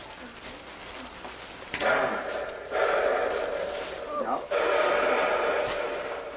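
Clear plastic gift bag crinkling as a present is pulled out of it. About two seconds in come long, drawn-out voices that carry on for several seconds.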